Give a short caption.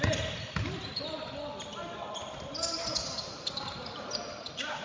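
Basketball game in an echoing gym: the ball bouncing on the court, with players calling out to each other.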